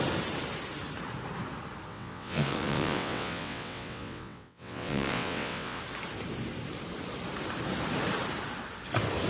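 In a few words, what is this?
wind and waves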